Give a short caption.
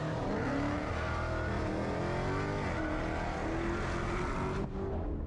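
Dodge Charger SRT's V8 engine accelerating hard, heard from inside the cabin.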